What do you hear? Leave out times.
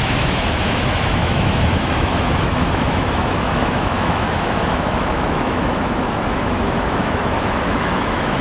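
Emirates Airbus A380 jet engines passing low overhead on final approach with the gear down: a loud, rushing jet roar with whining tones that glide in pitch.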